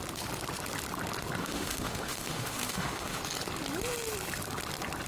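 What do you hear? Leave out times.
Wood campfire crackling, with many sharp pops and snaps over a steady hiss, under a hanging cooking pot.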